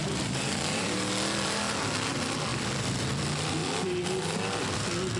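Several V8 demolition derby cars' engines running and revving at once, their pitches rising and falling over one another, loud.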